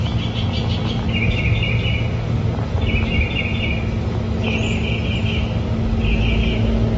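A songbird repeats a short chirping phrase about five times, roughly every one and a half seconds. Under it a distant small propeller plane drones steadily and grows louder near the end.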